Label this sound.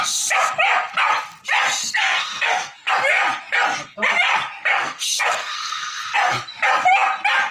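dog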